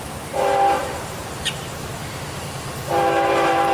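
Diesel locomotive air horn sounding a chord of several steady tones: a short blast about half a second in, then a longer blast starting about three seconds in and still sounding at the end, over a low steady hum.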